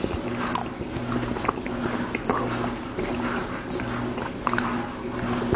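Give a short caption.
Close-miked eating of a sausage, egg and cheese bragel sandwich: biting and chewing, with irregular wet mouth clicks and soft crunches.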